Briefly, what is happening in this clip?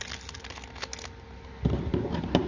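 Foil wrapper of a Magic: The Gathering collector booster pack crinkling and tearing as it is peeled open by hand, with many small crackles and a few louder rustling spells.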